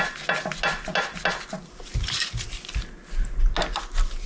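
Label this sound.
hand tools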